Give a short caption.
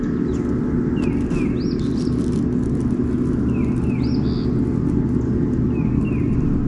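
Steady electric hum of a bow-mounted trolling motor on a bass boat.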